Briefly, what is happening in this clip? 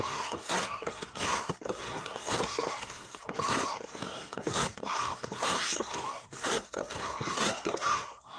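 Wooden hand slicer cutting shallots.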